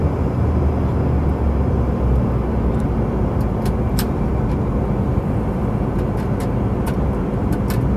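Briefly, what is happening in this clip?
Steady cabin noise of a Boeing 757-200 in descent, heard inside the passenger cabin: a constant low rush of engine and airflow noise with a faint hum beneath it.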